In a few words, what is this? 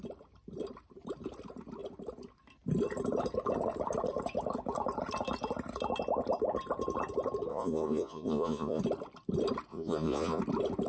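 water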